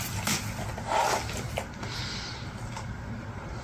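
Plastic computer keyboard being handled: a sharp click about half a second in, a short scuff a little after a second, and a lighter click near two seconds.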